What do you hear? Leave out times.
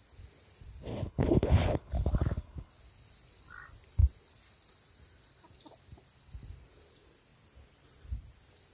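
Chickens clucking quietly close to the microphone.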